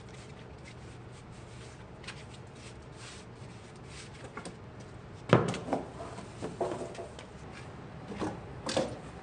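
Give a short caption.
A wooden 2x4 knocking and clattering against the concrete floor and framing as it is handled.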